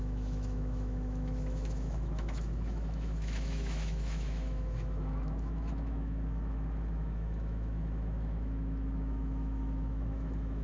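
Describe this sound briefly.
New Holland Kobelco E50.2 mini excavator working from the cab: the diesel engine running steadily under a hydraulic whine that shifts in pitch as the boom and ditch-cleaning bucket move, with a few sharp knocks and two short hissing swells.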